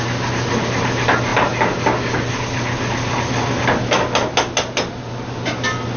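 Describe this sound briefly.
Metal tongs stirring and scraping through a pesto cream sauce in a stainless sauté pan on a gas burner, with sizzling under it and a steady low hum.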